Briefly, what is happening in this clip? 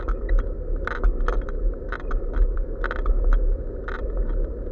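Riding noise on a bicycle-mounted SJ4000 action camera: wind buffeting the microphone as a steady heavy rumble.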